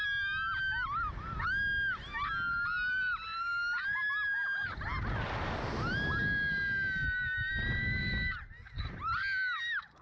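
Two young women screaming on a SlingShot reverse-bungee ride, a string of long, high-pitched screams one after another. Wind rushes over the microphone partway through as the capsule swings.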